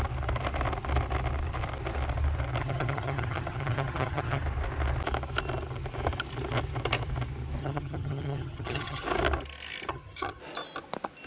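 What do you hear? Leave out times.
Wind buffeting an action camera's microphone while riding a road bike.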